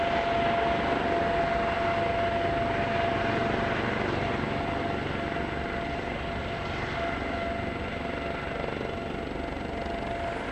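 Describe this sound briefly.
Aérospatiale SA365N1 Dauphin 2 helicopter running on the ground before lift-off: its twin turboshaft engines and spinning rotors make a steady, even noise with a continuous whining tone over it.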